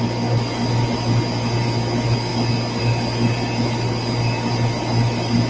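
Miller packaged air-conditioning unit running with its newly replaced condenser fan motor: a steady low hum that swells about once a second, over an even rush of moving air.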